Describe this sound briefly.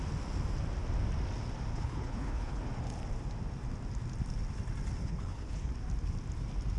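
Wind buffeting the microphone of a camera on a moving bicycle: a loud, steady, heavy low rumble over street noise.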